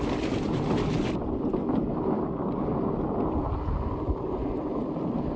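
Wind buffeting the bike-mounted camera's microphone over the rumble of knobby mountain bike tyres rolling fast on a dirt singletrack, brakes let off. A high hiss on top cuts off suddenly about one and a half seconds in, leaving the steady rumble.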